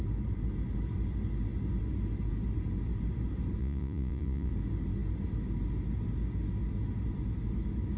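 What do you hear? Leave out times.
Cabin noise inside a Boeing 737-800 descending toward landing: the steady roar of its CFM56-7B turbofan engines and the airflow past the fuselage, heaviest in the low end, with a faint steady whine over it.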